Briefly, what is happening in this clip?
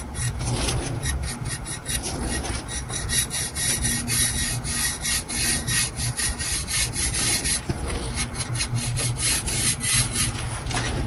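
Hand sanding.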